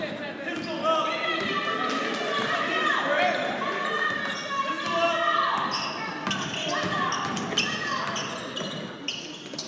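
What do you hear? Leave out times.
Basketball being dribbled on a hardwood gym floor amid the echoing voices of players and spectators.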